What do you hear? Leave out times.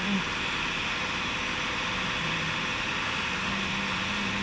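A steady low hum under a constant hiss.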